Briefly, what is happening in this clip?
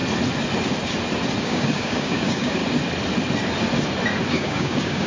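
Freight train wagons rolling steadily over a level crossing, their wheels clacking over the rail joints.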